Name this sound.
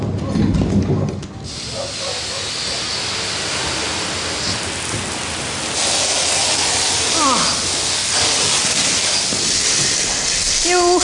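hose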